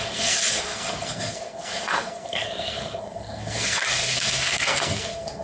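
Intermittent rustling and scraping of paper being handled and smoothed down on a floor, with one sharp click about one and a half seconds in.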